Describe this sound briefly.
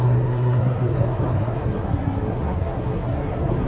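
Interior of a 2004 Gillig Advantage transit bus under way: steady engine drone with road and tyre noise.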